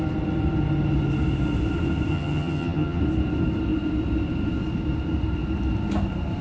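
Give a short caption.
Dubai Metro train heard from inside the car.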